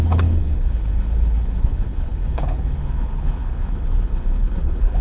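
Car engine running with a low, steady rumble, heard from inside the cabin as the car pulls forward in a slow queue; the rumble is a little stronger in the first second as it moves off. Two light clicks, one near the start and one about two and a half seconds in.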